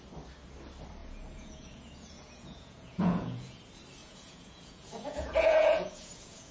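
Goat bleating twice: a short, lower call about three seconds in, then a louder, longer bleat a little before six seconds.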